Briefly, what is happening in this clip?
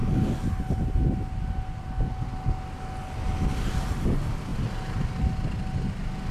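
A CC 201 diesel-electric locomotive and its train approaching and passing close.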